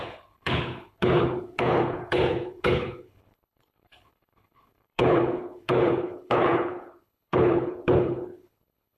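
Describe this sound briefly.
A wooden stick pounding a wrapped bag of ice on a marble countertop to crush it for shaved ice.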